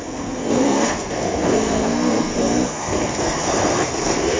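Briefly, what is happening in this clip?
KTM EXC enduro motorcycle engine revving in short throttle bursts, its pitch repeatedly rising and falling, with other dirt bikes' engines revving close by.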